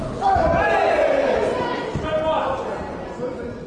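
Spectators and cornermen shouting during a kickboxing bout, the loudest shout starting about half a second in, over dull thuds from the fighters' footwork and strikes on the canvas.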